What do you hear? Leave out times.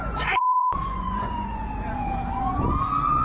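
Fire truck siren wailing, its pitch sliding slowly up, down and back up.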